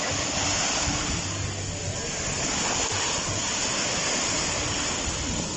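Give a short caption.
Small waves washing onto a sandy shore around the hull of a beached outrigger boat, with wind buffeting the microphone. A low hum comes and goes underneath.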